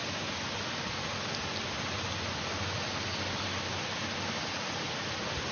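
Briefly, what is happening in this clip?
Steady, even hiss of background noise with a faint low hum under it.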